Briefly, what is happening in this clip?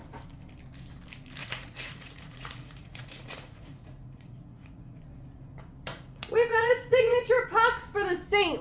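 Plastic wrapping and packaging crinkling and tearing, with many light irregular clicks and taps, as a sealed box of hockey-card packs is unwrapped and opened by hand, over a low steady hum.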